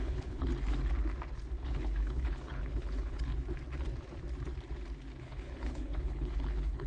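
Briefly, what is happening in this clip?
Steady low wind noise on the microphone and tyre noise from a bicycle rolling along a trail, with scattered small clicks and rattles.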